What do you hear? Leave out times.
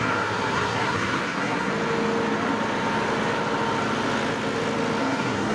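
Freshly overhauled tractor diesel engine running steadily during a load test.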